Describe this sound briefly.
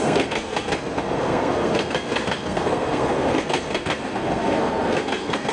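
Empty ethanol tank cars of a freight train rolling past, wheels clicking sharply over rail joints over a heavy rumble.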